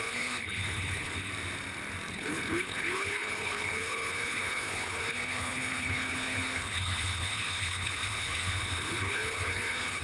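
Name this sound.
quad bike engine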